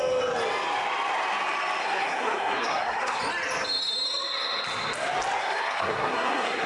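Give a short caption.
Basketball dribbled on a hardwood gym floor, with spectators' voices echoing through the gym hall.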